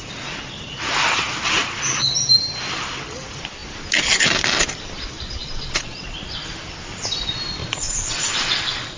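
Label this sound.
ferro rod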